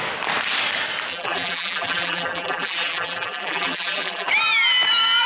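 Steppers clapping and stomping in unison on a hardwood gym floor in a steady rhythm. About four seconds in, a shrill, wavering vocal call rises over the stepping.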